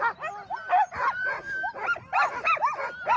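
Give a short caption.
A team of Alaskan husky sled dogs barking, yelping and yipping almost without pause, harnessed and eager to run as they wait to be released at a race start.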